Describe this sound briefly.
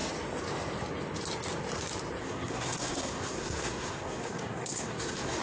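Hands handling a corrugated cardboard mailer and paper.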